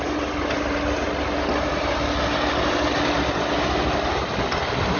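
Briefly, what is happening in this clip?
Heavy diesel earthmoving machinery running steadily, its engine hum slowly growing louder.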